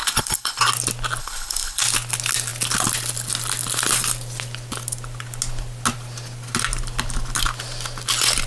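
A small retractable box cutter slitting the plastic wrap and sealed flap of a cardboard trading-card box, then the wrap and flap being pulled and torn open. Irregular scratchy rasps, crackles and clicks, over a steady low hum.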